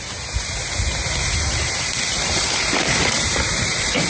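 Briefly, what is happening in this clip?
Skirt steak sizzling steadily as it cooks.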